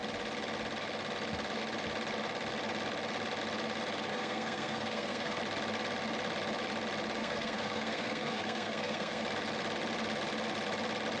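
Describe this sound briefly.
Steady mechanical whirr and clatter of a Standard 8 cine film projector running, with a constant hum of several tones.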